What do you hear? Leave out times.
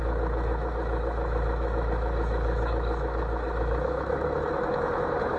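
Light single-engine airplane's piston engine and propeller running steadily.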